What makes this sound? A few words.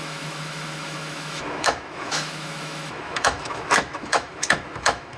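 light switch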